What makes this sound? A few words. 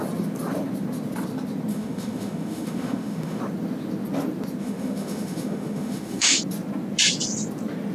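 writing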